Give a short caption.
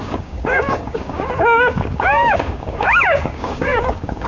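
Newborn Springer Spaniel x Kelpie puppy whimpering.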